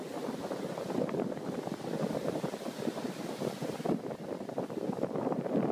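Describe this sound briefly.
Ocean surf breaking and foaming up the beach in a steady rush, with wind buffeting the microphone.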